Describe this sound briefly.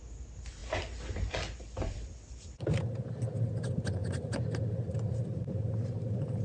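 A few short, faint scratchy strokes of a freshly sharpened straight razor blade, ground from an old saw blade, shaving hair on a forearm as a sharpness test.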